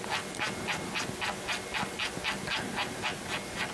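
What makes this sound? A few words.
control knob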